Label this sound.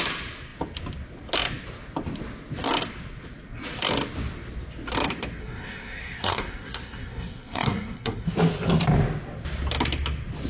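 hand tools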